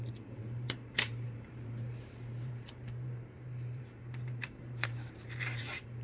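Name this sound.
hum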